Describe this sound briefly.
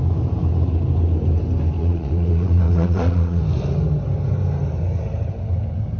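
Performance car engines running in a drift-course staging line, a steady low rumble.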